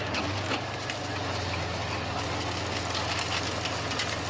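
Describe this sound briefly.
T-55 tank's V12 diesel engine idling as a steady low drone, with irregular crackling throughout.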